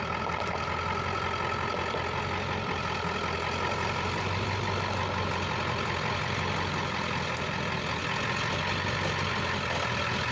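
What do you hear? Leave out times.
Ford F350's 7.3 L Powerstroke turbo-diesel V8 running steadily at low speed as the truck crawls a rocky trail.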